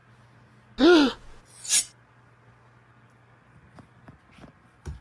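A child's short, high-pitched vocal cry whose pitch rises and falls, then a breathy hiss just under a second later, as if voicing a toy's action. A few faint taps of handling follow near the end.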